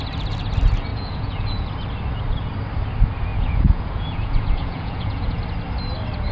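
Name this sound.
wind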